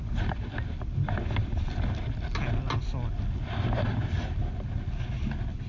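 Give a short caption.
Low rumbling wind and water noise aboard a small boat drifting at sea, with scattered light knocks.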